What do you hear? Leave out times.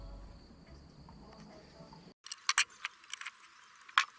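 Power drill driving decking screws into the platform boards, heard as bursts of whirring among dense clicks and knocks from the woodwork.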